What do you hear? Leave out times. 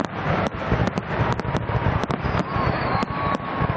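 Fireworks display: aerial shells launching and bursting in a rapid, uneven volley of bangs and crackles that follow close on one another.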